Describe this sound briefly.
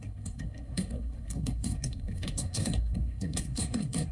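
Lock picks working in a Brinks 164 padlock's keyway: irregular small metallic clicks and scrapes.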